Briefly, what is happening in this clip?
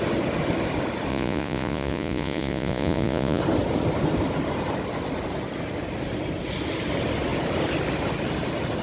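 Sea surf breaking and washing up a sand beach.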